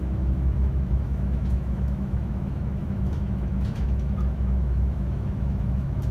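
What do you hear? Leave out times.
Inside a Volvo city bus while it drives: the steady low drone of the engine and drivetrain, with tyre and road noise and a few light interior rattles.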